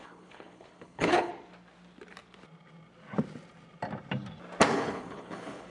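Footsteps with a few knocks and thuds; the loudest thud is about five seconds in and rings out briefly.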